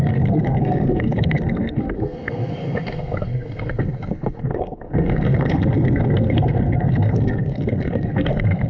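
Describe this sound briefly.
Scuba diver's exhaled breath bubbling from the regulator, heard underwater as long stretches of gurgling, rumbling bubble noise.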